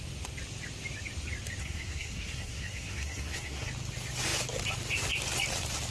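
A small bird chirping outdoors: a quick series of short high chirps, a few a second, then a few slightly higher chirps near the end. A brief rustle of dry leaves just before four and a half seconds in, over a steady low rumble.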